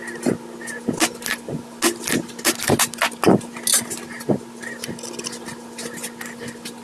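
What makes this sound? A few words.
desoldering tools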